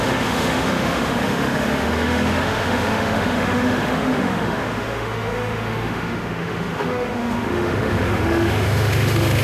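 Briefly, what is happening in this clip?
Diesel engines of a mini excavator and a Cat wheeled excavator running as they dig, the engine note shifting up and down with the hydraulic load.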